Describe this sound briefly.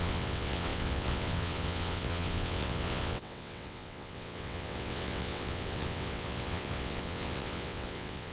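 Waterfall plunging into a rocky pool.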